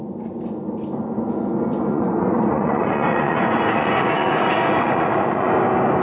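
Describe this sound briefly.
The strings of the Rubenstein piano, one of the largest pianos in the world, ringing together in a huge roar.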